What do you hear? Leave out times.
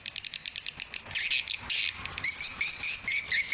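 Swiftlet lure calls played back through a horn tweeter driven by a NESTPRO BS-20 swiftlet amplifier: a continuous, rapid high-pitched twittering of chirps and clicks.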